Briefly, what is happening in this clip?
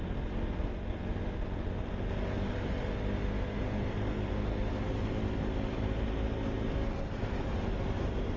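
Bajaj Pulsar NS200's single-cylinder engine running at a steady cruising speed while the motorcycle rides along, its pitch holding nearly constant, with wind rushing over the microphone.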